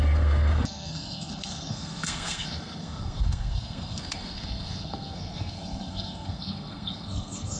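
A steady low motor hum stops abruptly about half a second in. Then small birds chirp over quiet river air, with a couple of sharp clicks.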